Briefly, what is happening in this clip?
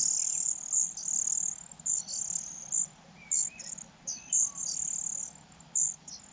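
Fujian niltava nestlings begging: a stream of short, very high-pitched calls in irregular bursts, with a few lower notes among them.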